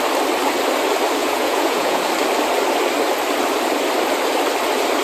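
Shallow creek running over rocks and boulders: a steady babble of flowing water.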